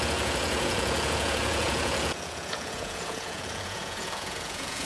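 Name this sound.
engine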